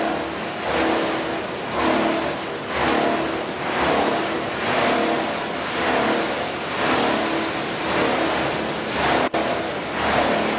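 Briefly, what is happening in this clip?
PET bottle washing and recycling line machinery running.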